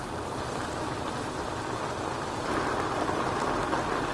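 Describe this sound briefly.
Chicken pieces and rice cakes in spicy sauce sizzling and bubbling in a cast-iron skillet.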